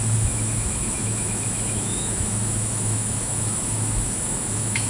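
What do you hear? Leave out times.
Steady high-pitched drone of an evening insect chorus.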